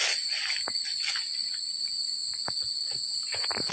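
Steady high-pitched insect chirring, holding two even pitches throughout, with a few soft clicks and a louder thump near the end.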